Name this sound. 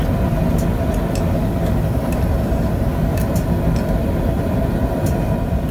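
hand tools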